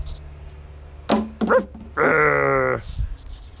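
A dog barking: two short barks a little over a second in, then one longer call that falls in pitch.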